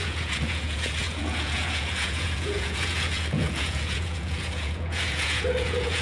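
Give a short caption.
Puppies chewing and tearing at raw meat in a steel dish, with wet smacking and the dish knocking and rattling now and then, over a steady low hum.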